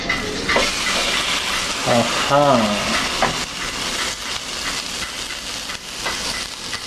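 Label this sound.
frying pan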